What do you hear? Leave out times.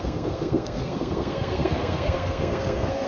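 SANY SY215C hydraulic excavator's diesel engine running, its note rising and falling as it digs and swings, with scattered knocks and clatters from the bucket working the soil.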